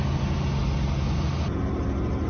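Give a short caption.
Helicopter engine and rotor noise heard from inside the cabin in flight: a loud, steady hum that does not change in pitch.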